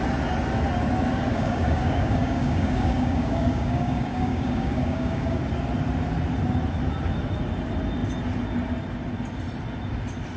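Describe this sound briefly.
Cumana ET507 electric train pulling away from a station, its traction motors whining in several tones that rise in pitch as it speeds up, over a low rumble that slowly fades as it leaves.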